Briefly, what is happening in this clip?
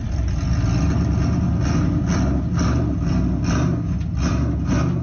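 Pickup truck engine running with a steady low rumble as the truck reverses up onto a flatbed trailer.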